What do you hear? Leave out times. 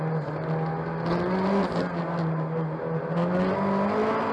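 Renault 5 GT Turbo's turbocharged 1.4-litre four-cylinder engine heard from inside the cabin, revving up and down as the car is driven hard.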